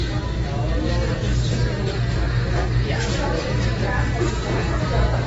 Soundscapes > Indoors
Inside a book store collecting ambient sounds such as voices and movement
Store, Ambience, Room